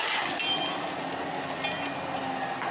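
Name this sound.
gravel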